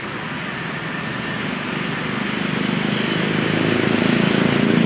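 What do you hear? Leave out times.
A distant engine, likely a passing vehicle, drawing nearer.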